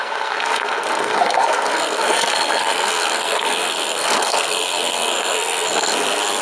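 SCOTT Addict Gravel 10 gravel bike rolling downhill over loose gravel: a steady crunching hiss from the tyres, with scattered clicks and rattles from small stones and the bike.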